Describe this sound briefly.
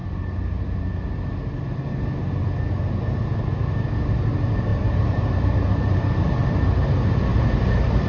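GB Railfreight Class 66 diesel locomotive, EMD two-stroke V12, hauling a container freight train as it approaches and draws level.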